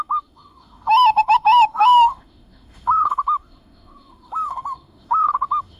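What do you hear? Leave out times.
Perkutut (zebra dove) cooing over and over.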